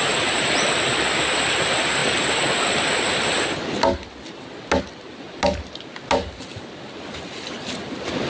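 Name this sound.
machete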